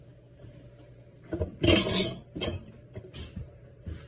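Chunks of kielbasa dropped through a stainless steel funnel into a glass mason jar, knocking and sliding against the funnel and glass. Scattered knocks from handling the jar come after.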